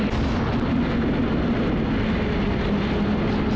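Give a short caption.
Yamaha jet ski engine running hard at speed, with a steady rushing of water spray and wind.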